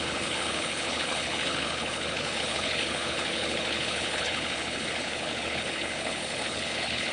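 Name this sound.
tractor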